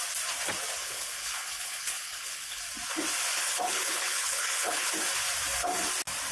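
Food sizzling in hot oil in a metal wok as a spatula stirs it. Several short spatula scrapes against the pan come in the second half.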